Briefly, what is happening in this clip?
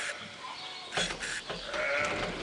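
Sheep bleating again and again.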